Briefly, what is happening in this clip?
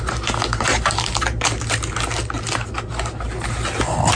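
Cardboard box and its paper packaging being opened and unpacked by hand: faint, scattered clicks, rustling and crinkling.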